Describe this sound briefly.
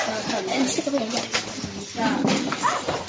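A rooster crowing.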